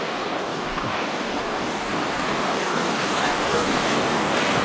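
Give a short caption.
Fast-flowing shallow creek rushing over rocks.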